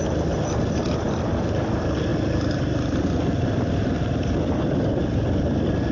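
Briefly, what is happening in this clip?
Motorcycle engine running while the bike is ridden, its pitch drifting up and down slightly.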